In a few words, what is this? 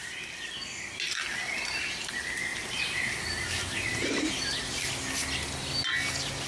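bird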